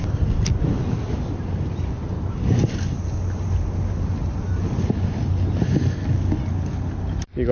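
Steady low drone of a harbour ferry's engine running close by, with wind buffeting the microphone and a couple of light clicks. The sound drops out for a moment near the end.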